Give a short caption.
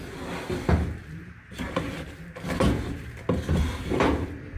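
Spatula stirring a stiff, cereal-filled chocolate mixture in a nonstick pot, with irregular scrapes and knocks against the pot's side and bottom.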